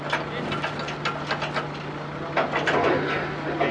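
Truck-mounted borewell drilling rig running with a steady low hum, with irregular metallic clicks and clanks from its drill head and rods, busiest about two and a half seconds in.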